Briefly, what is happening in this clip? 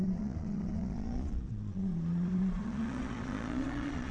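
Nissan R33 Skyline's straight-six engine, heard from inside the car while it is driven hard.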